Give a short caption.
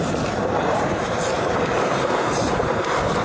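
Skateboard wheels rolling over smooth concrete.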